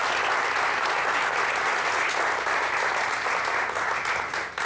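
Studio audience applauding, a dense steady clapping that eases off only at the very end.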